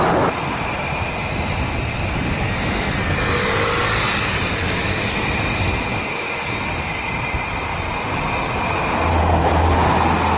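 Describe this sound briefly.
Jet engines running with a steady high whine over a rushing roar that swells and fades a few times.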